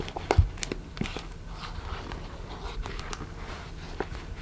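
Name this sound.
kitchen utensils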